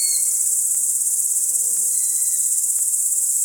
Seliste crickets and young owls
baby owls squeaking in the night